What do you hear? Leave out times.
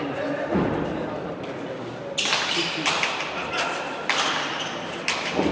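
Leather hand-pelota ball struck bare-handed and bouncing off the walls and floor of an indoor trinquet court: repeated sharp, echoing smacks at an irregular pace through a rally, with voices in the hall.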